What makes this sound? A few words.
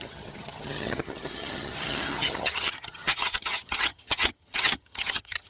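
rustling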